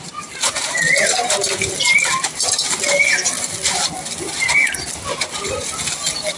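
Gritty crunching and crackling of a dry sand-cement bar crumbling in a hand, with sand and grit pouring down. A bird calls four times in the background, short rising-then-falling notes about a second apart.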